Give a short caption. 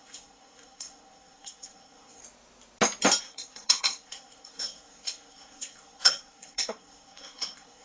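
Chopsticks and utensils clinking against dishes and a pan: scattered sharp clinks, the loudest coming in quick clusters a few times, over a faint steady hum.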